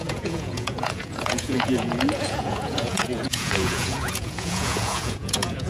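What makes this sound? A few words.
magazine loading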